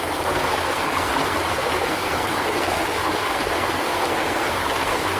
中路坑溪, 桃米里 Puli Township - Brook
Brook
Zoom H2n MS+XY
Puli Township, 投68鄉道73號, 13 July, 07:41